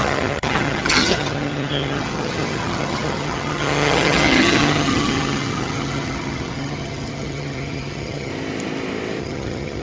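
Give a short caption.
Road traffic going by.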